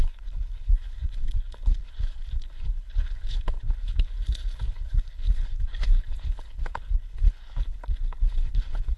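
Mountain bike jolting over a rough dirt trail: continuous low, irregular thumping with many short rattles and clicks from the bike, mixed with wind buffeting the action-camera microphone.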